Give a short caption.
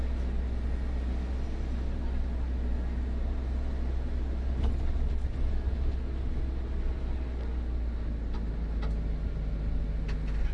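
Old intercity bus's engine running under load, heard from inside the bus: a deep, steady drone whose pitch steps up and down several times as it works through the gears.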